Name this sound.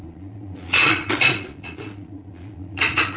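glass bowl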